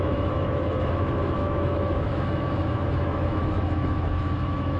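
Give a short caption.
Horsch Terrano 6FM cultivator working through stubble at speed: its tines and wheel scraping and rattling through the soil in a steady, dense rush, under the constant drone of the towing Fendt 936 tractor, with a few held tones running throughout.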